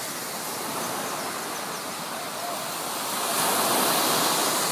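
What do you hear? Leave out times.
Small waves breaking and washing up a sandy beach.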